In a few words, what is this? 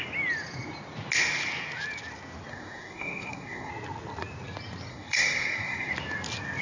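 percussion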